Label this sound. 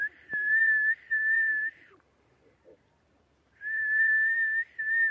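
whistling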